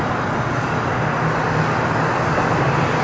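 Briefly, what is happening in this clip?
Distant twin-engine Boeing 777 jet climbing away after takeoff.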